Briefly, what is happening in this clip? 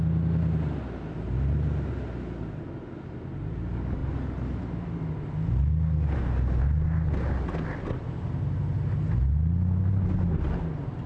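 Jeep Grand Cherokee WJ's engine revving up and down over and over under load as it climbs loose dirt and sand off-road, with wind on the microphone.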